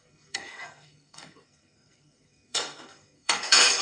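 A few short clinks and scrapes of kitchen utensils against cookware, with quiet gaps between them and the loudest clatter near the end.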